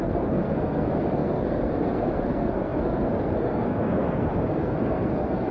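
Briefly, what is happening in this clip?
Steady rush of wind and airflow over an RC plane's onboard camera in flight, with no motor whine.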